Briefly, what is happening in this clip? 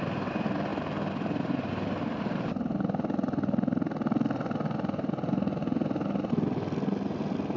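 Bell AH-1Z Viper attack helicopters running, a steady mix of rotor beat and twin-turboshaft engine noise.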